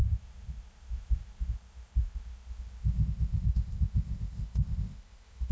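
Typing on a computer keyboard, heard mostly as irregular dull low thuds with a few faint clicks.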